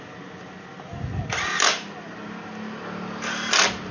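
Cordless impact wrench run twice, about two seconds apart, each time a short whirr that breaks into loud rapid hammering as it drives a bolt into the engine casing of a Yamaha Mio J scooter.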